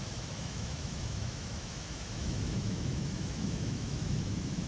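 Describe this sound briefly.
Low rumble of distant thunder over a steady hiss of rain.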